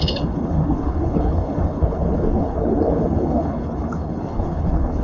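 Outdoor garden ambience: a steady low rumble of background noise, with one short, high, rapid trill about a quarter of half a second in and a faint high chirp near the end.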